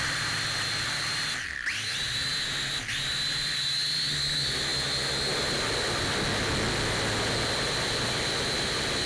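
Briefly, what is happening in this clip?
Syma X1 quadcopter's small electric motors and propellers whining steadily in flight, heard close up from the 808 #11 keychain camera riding on the quad.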